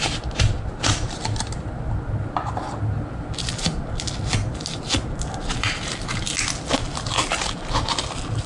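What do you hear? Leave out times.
Blue slime being pulled out of a plastic cup and stretched by hand, with a steady run of sticky crackles and small pops as it peels and pulls apart.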